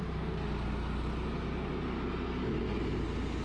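Stump grinder's engine running loudly and steadily at speed; the sound starts suddenly just after the beginning and cuts off abruptly at the end.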